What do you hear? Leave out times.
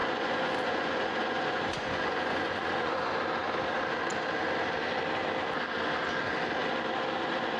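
Metal lathe running steadily under power feed, its gearing giving a steady whine, while a threading insert cuts a 13-threads-per-inch thread on a stud. A couple of faint clicks are heard in passing.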